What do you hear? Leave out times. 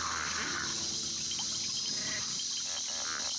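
Pod of hippopotamuses in the water grunting and honking in short repeated pulses, over a steady high hiss.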